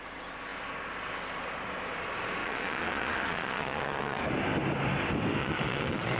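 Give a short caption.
Motor vehicle noise.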